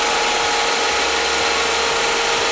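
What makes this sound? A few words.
disc sander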